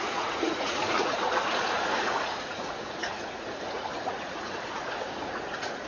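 Gentle sea water washing and lapping at the shore, a steady soft hiss that eases a little partway through, with one sharp click about a second in.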